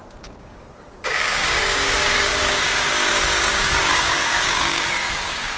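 A handheld power tool starts about a second in, runs steadily for about five seconds while working a sheet of plywood, then stops.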